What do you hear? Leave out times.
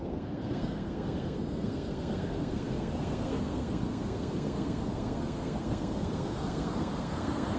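Steady ocean surf washing on the beach, with wind rumbling on the microphone.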